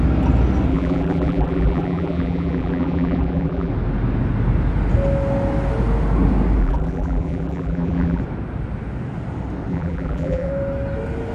Soundscapes > Urban
NESS MYBLOCK2812
Needed a place to upload this so it wouldn't save directly to the lab computers. Collection of key sounds in my neighborhood I recorded across a four-day span.
field-recording, neighborhood, outdoors